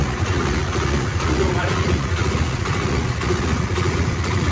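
Suzuki Raider R150 Fi's single-cylinder engine idling steadily.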